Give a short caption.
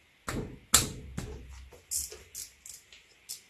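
Ratcheting gear wrench clicking in quick, irregular runs as the intake manifold bolts are loosened, with light metal taps of the tool against the engine.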